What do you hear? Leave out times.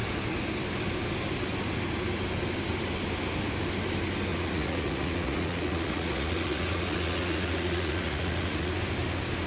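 Diesel engine running steadily, a continuous loud drone with a low hum. It is most likely the diesel generator sets of a train's brake and generator car.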